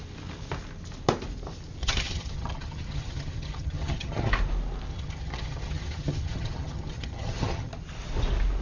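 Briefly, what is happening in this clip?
Purple pasted gym chalk (Glassy Chalk paste over Faux BSN cores) crushed and crumbled in the hands: irregular crunching and crackling as chunks break up and powder shifts, with a few sharper cracks.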